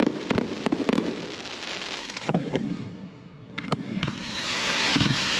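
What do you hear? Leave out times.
Fireworks display.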